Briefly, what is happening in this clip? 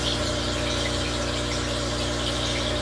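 A turtle tank's filter pump running: a steady hum with a faint wash of moving water. A few faint, short high chirps sound now and then.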